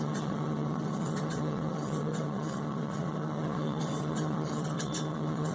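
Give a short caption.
Soft, scattered rustles and light clicks of cloth being handled, over a steady low hum.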